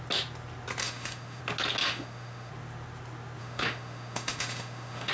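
Tarot cards being handled on a table: a series of sharp clicks and taps as the deck is picked up, knocked and set down, some single and some in quick little clusters.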